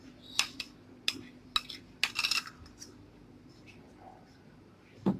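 Spoon clinking and tapping against a bowl and serving dish while scooping and spreading whipped cream: a handful of short, sharp clicks over the first three seconds.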